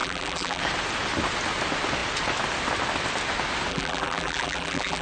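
Steady rain falling, an even hiss of drops, with a few faint clicks near the end.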